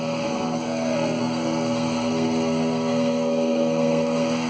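Speedboat's outboard motor running at a steady, even pitch under way, with the rush of water and wind.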